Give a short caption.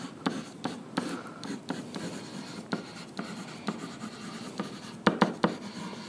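Stylus writing on a tablet screen.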